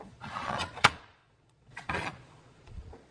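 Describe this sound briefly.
Kitchen handling clatter: jars and containers knocking and clinking as a glass yogurt jar is taken out of a crowded fridge and its lid twisted off at the counter.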